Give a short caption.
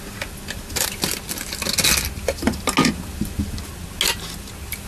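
Dishes being hand-washed at a kitchen sink: scattered clinks and knocks of plates, cutlery and a metal pot.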